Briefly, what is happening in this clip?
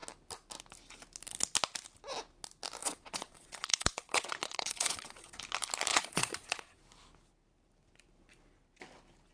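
Thin plastic seal strip being peeled and torn from the seam of a plastic toy capsule ball, crackling and tearing in irregular bursts, along with fingers rubbing and prying at the plastic.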